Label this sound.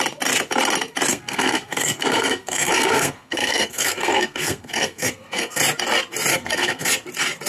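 bow lathe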